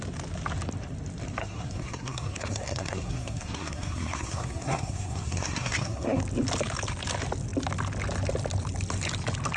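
Hands crumbling chunks of dry red mud into a basin of water and squeezing and kneading the wet mud, a run of crackles, splashes and squelches that is busiest and loudest about five and a half to six and a half seconds in.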